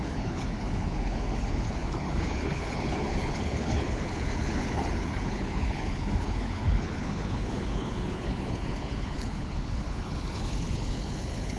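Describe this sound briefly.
Konstal 105Na tram running across street track at a junction.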